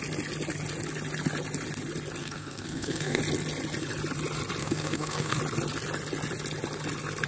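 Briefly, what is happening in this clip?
Water pouring from a standpipe spout in a steady stream into a plastic bucket, splashing into the water as the bucket fills.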